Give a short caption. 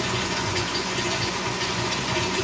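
Aquarium pump running with a steady hum at a few fixed pitches, under a constant fine trickle of moving water in a large fish tank.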